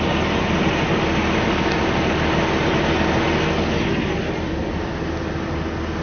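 John Deere compact utility tractor's diesel engine running steadily as it tows a loaded wooden hay wagon, with the wagon rattling and rolling along the trail; the rattle eases a little after about four seconds.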